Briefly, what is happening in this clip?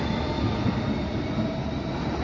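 New York City Subway R160 train accelerating away from the platform.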